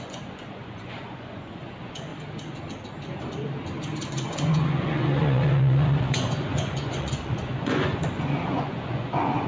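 Electric dog clippers running with a steady low hum that grows louder about halfway through. Scattered light clicks sit over the hum, with one sharp knock about seven and a half seconds in.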